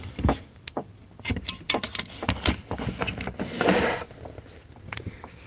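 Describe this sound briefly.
Truck engine idling, heard from inside the cab.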